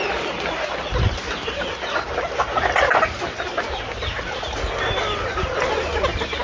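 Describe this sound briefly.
A flock of caged Arab laying pullets clucking and chattering continuously.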